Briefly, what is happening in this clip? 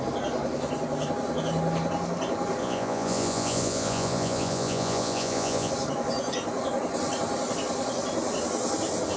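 Compressed-air paint spray gun hissing in spells, with brief pauses, over the steady rapid hum of an air compressor feeding it through the hose.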